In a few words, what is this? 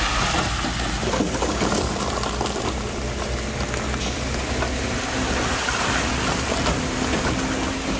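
diesel engine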